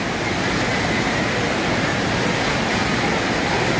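Steady rushing noise of water-park ambience, water running down the waterslides and through the pools.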